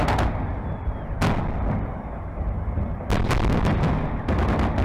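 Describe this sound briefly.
Aerial firework shells bursting overhead.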